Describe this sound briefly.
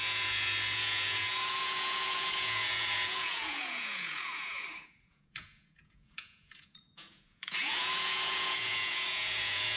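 Angle grinder cutting off the excess ends of steel Jubilee clips.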